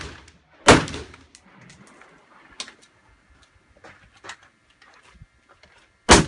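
Three rifle shots: two about a second apart at the start and a third about six seconds later, each followed by a short ringing echo.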